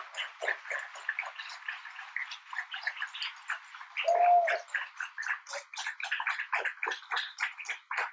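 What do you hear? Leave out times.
Audience applause in a hall. It opens with a loud burst of cheering and clapping.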